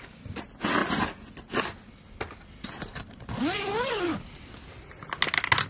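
Rustling, clicking and crinkling as food packets and small items are handled, with a short rising-then-falling squeak or groan about three and a half seconds in and a quick run of sharp crackles near the end.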